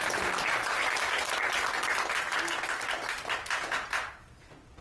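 Audience applauding, the clapping thinning out and stopping about four seconds in.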